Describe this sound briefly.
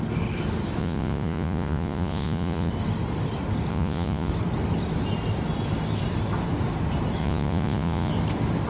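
Steady low rumble of a distant approaching passenger train, with birds and insects chirping over it.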